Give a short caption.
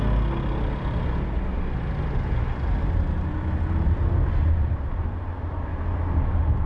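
Motor vehicle driving through city streets: a steady, loud low engine and road rumble.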